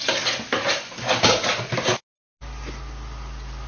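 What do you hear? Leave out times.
Metal fork clattering and scraping on a ceramic plate of fried turkey pieces, a quick run of clinks.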